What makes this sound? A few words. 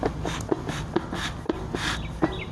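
bee smoker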